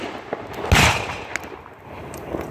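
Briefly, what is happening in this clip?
Aerial fireworks going off: three loud bangs.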